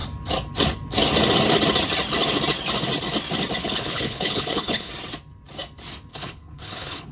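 Cordless Craftsman drill spinning a Klein step drill bit (unibit) as it cuts into a metal hitch receiver, widening the hole toward 5/8 inch for a hitch pin. Three short bursts, then one long steady cutting run of about four seconds, then a string of short bursts near the end.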